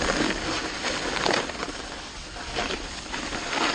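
Snowboard sliding and scraping over packed, tracked snow, in irregular surges of hiss.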